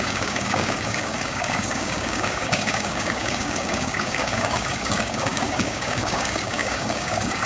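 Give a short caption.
Steady gushing and splashing of water in a shallow pool as Asian small-clawed otters swim and play in it.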